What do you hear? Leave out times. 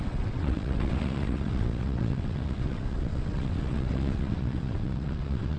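Wind buffeting the microphone: a loud, steady, rumbling rush heaviest in the low end, with no clear pitch.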